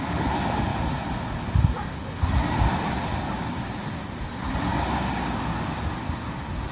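Air rowing machine's fan flywheel whooshing, swelling with each pull stroke about once every two seconds, with a low knock from the seat or chain near the middle.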